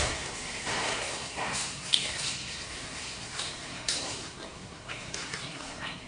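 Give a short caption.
A person eating dumplings close to the microphone: mouth-sounds of biting and chewing.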